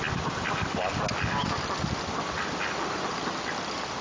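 A small flock of domestic ducks quacking in short, scattered calls while a herding dog holds them, with a single sharp tick about a second in.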